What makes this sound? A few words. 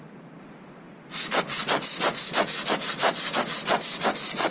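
air blower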